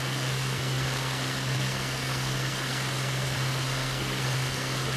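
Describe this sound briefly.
Ambient guitar drone: a sustained low note held under a steady wash of hiss-like noise.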